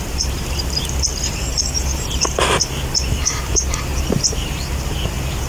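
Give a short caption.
Outdoor field ambience of high-pitched chirping from small birds and insects.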